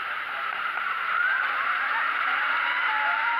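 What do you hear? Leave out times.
Battery-powered RC model speedboats running on the water, their motor whine growing louder as they come nearer.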